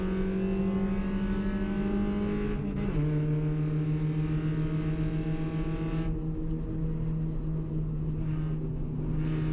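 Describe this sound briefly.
Car engine driven hard on a race track.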